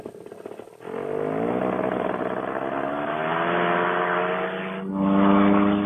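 Fresh Breeze Monster paramotor engine starting up about a second in, its pitch rising as it speeds up, then running steadily. It is louder again near the end.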